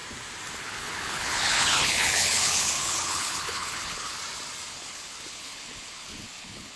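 A car driving past on the road, its tyre and road noise swelling to a peak about one and a half seconds in and then fading as it moves away.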